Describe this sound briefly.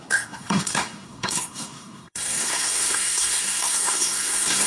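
Basmati rice washed by hand in a steel bowl under a running kitchen tap in a steel sink: tap water running in steady stretches, grains swished and splashed in the bowl, and a few sharp clinks of the steel bowl.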